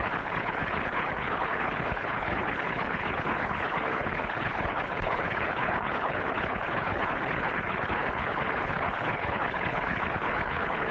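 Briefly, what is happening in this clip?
Audience applauding.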